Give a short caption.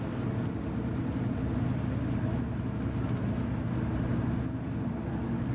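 Fireboat's engines running steadily under way: a constant low drone that does not change in pitch or level.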